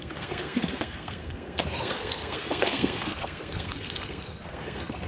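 Flowing river water, with scattered light clicks.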